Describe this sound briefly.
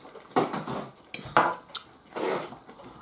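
Knives and forks clinking and scraping on china plates at irregular moments, with chewing between, as two people eat.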